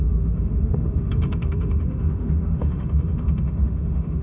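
Cabin-side sound of an Airbus A321 decelerating on the runway after landing: a steady low rumble of engines and wheels as the thrust reversers close. A rapid rattle of ticks, about ten a second, comes in about a second in and again near three seconds.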